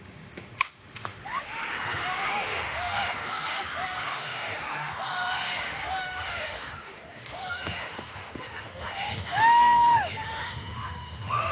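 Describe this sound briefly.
Players and spectators at a softball game shouting and cheering, many voices at once.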